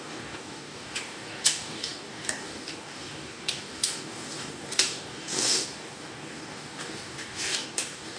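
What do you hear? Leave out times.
A man eating a braised goat leg.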